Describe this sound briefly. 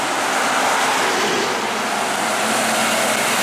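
Emergency-vehicle sirens on responding fire department vehicles.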